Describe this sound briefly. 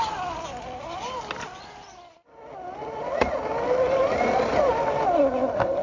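Whine of a 1:10 Axial SCX10 II RC crawler's electric motor and gears, its pitch rising and falling with the throttle as it crawls over rock.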